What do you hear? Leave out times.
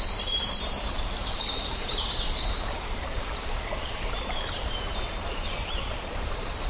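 Nature ambience: small birds chirping in scattered bursts of short high calls over a steady background hiss.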